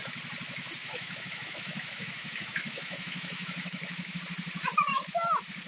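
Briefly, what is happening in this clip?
Heavy rain falling steadily and splashing on a wet, puddled concrete yard, with a steady low hum underneath.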